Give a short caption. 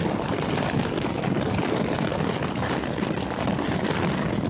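Steady wind rushing over the microphone, mixed with the running noise of a moving vehicle, even throughout with no clear engine tone.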